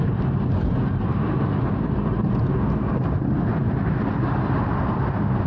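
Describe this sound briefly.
Steady road and engine noise of a car driving through a road tunnel, heard from inside the car, with a heavy low rumble.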